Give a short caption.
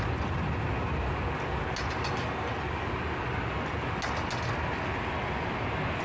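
Steady low rumble of distant jet aircraft across the airfield.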